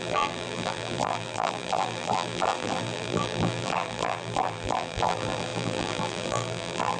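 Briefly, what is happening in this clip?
Kitchen knife slicing eggplant on a wooden cutting board.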